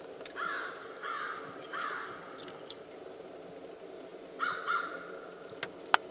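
Common ravens calling at a deer carcass: three short hoarse calls about half a second in, then two more about four and a half seconds in. A sharp click near the end.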